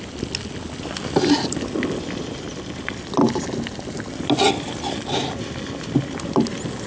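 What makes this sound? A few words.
knocking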